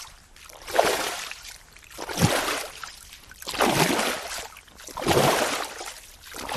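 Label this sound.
water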